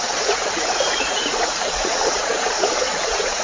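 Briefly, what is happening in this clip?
Jungle river water flowing and trickling steadily, with a steady high hiss above it and a few faint, short chirps scattered through.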